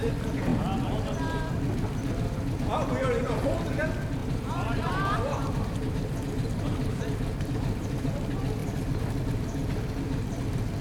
Kantinestraat, Oostende, Belgien - Crangon in Ostend sea lock
Museum trawler Crangon passing through the sea lock in Ostend on its way to the fishing harbour. The whining noise in the second half is the hydraulics of the lock's gate opening. Note the wonderful jazz of the Crangon's 3-cylinder ABC diesel engine. It don't mean a thing if it ain't got that swing... :-)
Zoom H4n, built-in microphones
29 September, 17:44